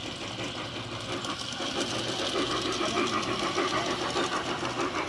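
G-scale model train, a steam-outline locomotive pulling coaches, rolling along garden track with a rapid mechanical rattle of its gearing and wheels that grows louder from about two seconds in as it passes close by.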